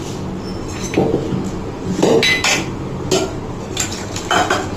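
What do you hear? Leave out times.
Metal kitchenware clattering: a steel ladle knocking and scraping against an aluminium pressure cooker and a steel bowl as curry is tipped and scraped from the cooker into the bowl.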